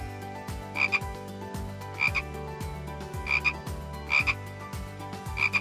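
A frog croaking six times at an even pace, about one call every second and a quarter, each call a short, high double note.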